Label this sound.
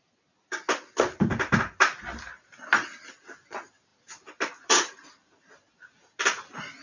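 handling noise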